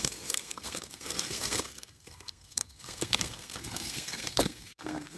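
Dry fallen leaves crackling and rustling as a hand digs through the leaf litter to pick a mushroom. There is a sharp knock near the end.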